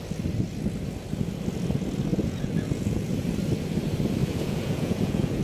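Wind buffeting the microphone in a steady low rumble, over the wash of small waves breaking on a sandy shore.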